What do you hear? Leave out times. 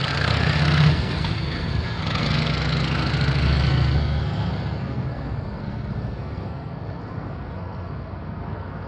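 Road traffic.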